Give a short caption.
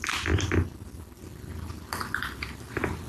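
A few soft clicks and taps in small scattered clusters, from the plastic keys of a Casio fx-991MS scientific calculator being pressed.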